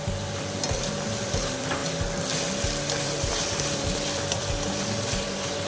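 Spinach and sliced shiitake mushrooms sizzling steadily in a nonstick pan, with scraping and tossing from a plastic slotted spatula as they are stir-fried.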